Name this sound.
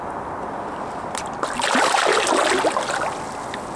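water splash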